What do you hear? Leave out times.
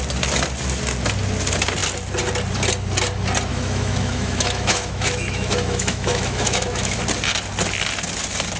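Demolition equipment at work: a diesel engine running steadily under many sharp cracks and snaps as wooden framing and siding are crushed and torn apart.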